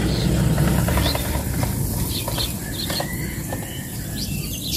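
Outdoor ambience: scattered short bird chirps and calls over a low rumble of wind on the microphone, the rumble strongest in the first second or so.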